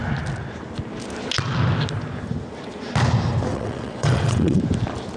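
A volleyball struck back and forth with forearm passes: several sharp thuds of ball on arms, one or two seconds apart.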